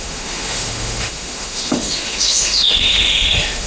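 A bird calling: a few short high chirps, then a quick trill of rapid notes lasting under a second, heard faintly.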